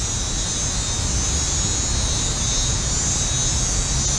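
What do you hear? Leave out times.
Dense, steady chorus of tropical forest insects buzzing high, with short repeated chirping trills from a few insects a little lower in pitch.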